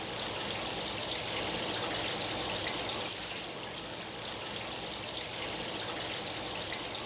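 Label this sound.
water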